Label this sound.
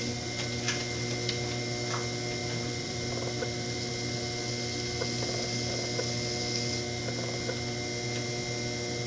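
potter's wheel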